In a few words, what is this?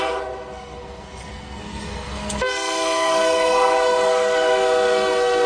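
train horn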